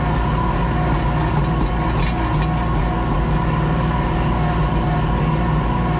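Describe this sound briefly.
Kubota L2501 tractor's three-cylinder diesel engine running steadily under load while pulling a disc harrow through sod, with a couple of light knocks along the way.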